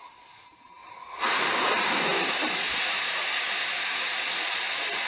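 Compressed-air blow gun blowing air over a hydraulic remote valve body to clear off oil and dirt: a soft hiss that builds, then about a second and a half in the trigger opens fully into a loud, steady hiss.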